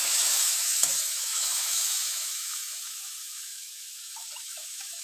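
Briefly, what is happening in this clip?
Milk, egg and sugar mixture poured through a strainer into a hot pan of ghee-roasted semolina.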